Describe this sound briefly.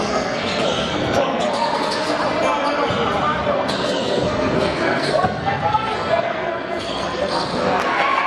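Basketball game sound in a gymnasium: a ball bouncing on the court amid the voices of players and spectators, echoing in the hall.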